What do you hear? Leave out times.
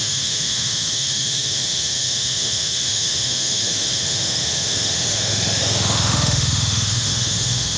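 Steady motor-engine drone under a constant high hiss.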